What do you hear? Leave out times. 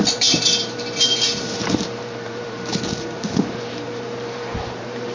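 A cat toy clattering and rattling on a tile floor as a cat plays with it: a lone click.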